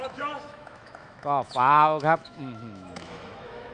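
A basketball bouncing on the court amid quiet arena noise during a stoppage for a foul.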